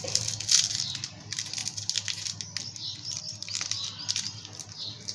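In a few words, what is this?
candy wrapper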